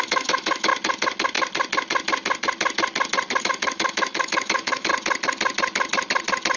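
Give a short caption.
Small single-cylinder flame-eater (vacuum) model engine with a finned brass cylinder, running steadily as it draws in its burner flame.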